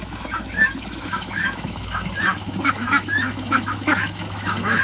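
A flock of young white ducks calling with many short, overlapping high quacks while they splash and drink in a shallow basin with water pouring in.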